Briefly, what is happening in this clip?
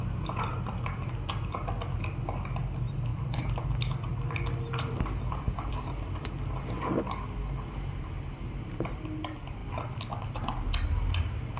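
A young macaque drinking milk from a small carton through a straw: small wet mouth sounds of sucking and chewing on the straw, with scattered light clicks and crackles of the carton in its hands, over a low steady hum.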